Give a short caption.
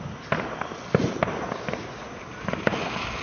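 Ground firework fountain burning: a steady hiss of spraying sparks with scattered crackles and pops.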